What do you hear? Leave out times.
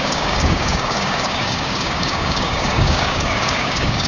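Boeing CH-47 Chinook tandem-rotor helicopters flying low overhead: a loud, steady, rapid chop of the rotor blades over the running engines, with deeper low surges a few times.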